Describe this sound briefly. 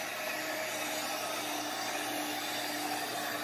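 Carpet-cleaning extractor's vacuum suction running steadily through a stainless-steel upholstery tool as it is drawn in strokes over a fabric sofa, the air rush mixed with the tool rubbing on the cloth.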